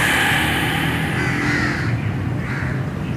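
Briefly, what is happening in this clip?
Crows cawing several times over a steady low traffic rumble.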